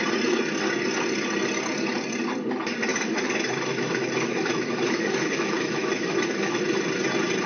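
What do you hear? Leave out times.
Steady mechanical drone, like an engine running, holding even throughout.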